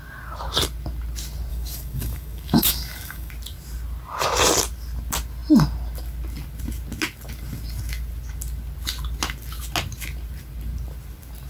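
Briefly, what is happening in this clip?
Passion fruit being eaten from the shell with a metal spoon: scattered crunches of the seeds being chewed and a few sharp spoon clicks, with quiet gaps between them.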